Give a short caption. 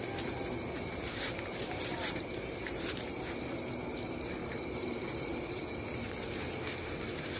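Crickets chirring steadily at a high pitch.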